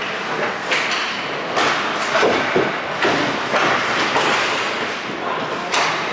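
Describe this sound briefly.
Hockey pucks cracking off sticks and banging into the boards during an on-ice skate, with frequent sharp knocks at an irregular pace.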